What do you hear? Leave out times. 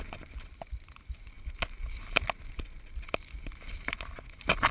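Mountain bike ridden fast down a rough dirt singletrack: tyres rolling over dirt and stones, the bike rattling and knocking over bumps, and a steady low wind rumble on the camera microphone.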